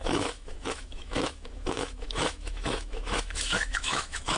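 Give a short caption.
Ice bars coated in matcha powder being bitten and chewed, a dense run of loud crunching and crackling.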